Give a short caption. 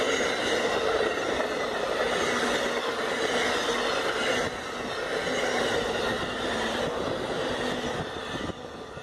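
Amtrak passenger train passing close at speed.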